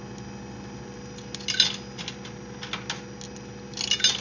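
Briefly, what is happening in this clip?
A vintage Vendo V125 Coca-Cola vending machine vending a can, over the machine's steady hum. Coins clink through the coin mechanism a few times.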